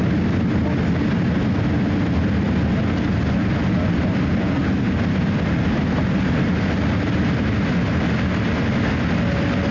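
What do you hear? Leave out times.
Cabin noise beside the wing of a Boeing 787-8 rolling fast along the runway.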